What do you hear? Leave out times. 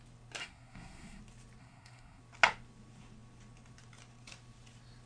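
Trading cards and cardboard card boxes being handled on a table: scattered light clicks and taps.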